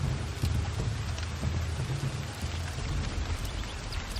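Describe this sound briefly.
Heavy rain falling steadily with rolling thunder.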